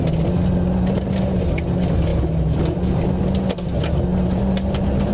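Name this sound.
car engine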